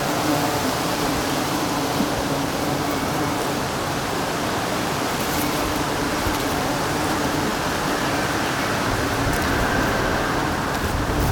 Soundscapes > Urban
Bumblebees and honeybees buzzing around a wisteria bush in an urban garden in Spring. I haven't put it in that pack because of the change of microphone position and recording level. The recorder is placed right up among the blossoms, but you can still hear various sounds of the surrounding environment: passing cars, sirens, wind chimes, wind, human activity, and birds (Northern Cardinal and Carolina Wren). Recorded on 2025-05-07 at about 16:30. Recorder: Sony PCM-D50, mics in 120-degree (wide) position, using a windscreen. Processing: 2-octave high-pass filter at 100Hz.